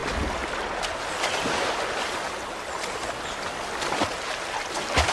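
Fast river water rushing and churning over rocks, with scattered splashes.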